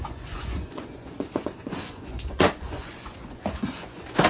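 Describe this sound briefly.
Cardboard shipping box being handled and opened: rustling and scraping with scattered sharp knocks.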